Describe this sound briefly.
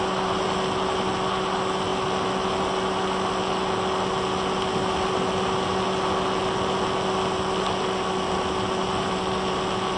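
Onboard audio of a Bixler 1.1 FPV plane in flight: its Turnigy 2826-6 brushless electric motor spins an 8x3.4 propeller with a steady hum at a few fixed pitches, over a constant rush of air noise.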